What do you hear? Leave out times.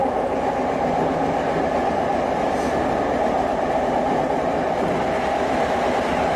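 Tokyo Metro 05 series electric train running between stations, heard from its cab: a steady rumble of wheels and running gear on the rails, with a few faint clicks.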